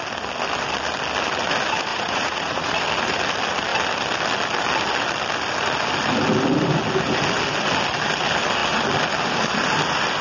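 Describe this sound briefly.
Heavy rain pouring steadily onto wet pavement in a thunderstorm.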